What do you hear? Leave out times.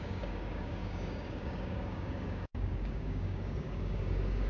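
Diesel bus engines running, a steady low drone.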